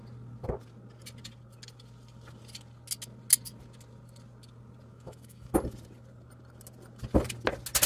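Small metal carburetor parts, linkage springs and screws clicking and clinking on a workbench as they are handled and fitted, with a short rattling cluster of clicks near the end, over a steady low hum.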